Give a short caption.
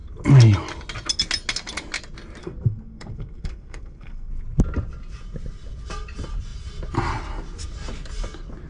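Brass gas fittings and an LPG pressure regulator being handled: scattered metallic clicks, clinks and knocks as the hose adapter is pushed in and the regulator is fitted onto the gas cylinder's valve.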